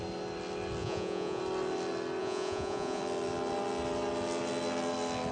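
A 70 mm ten-blade electric ducted fan on a radio-controlled delta wing whining steadily in flight. It grows gradually louder.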